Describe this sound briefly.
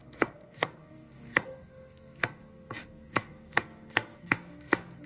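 Kitchen knife chopping shallots, garlic and red chillies on a plastic cutting board.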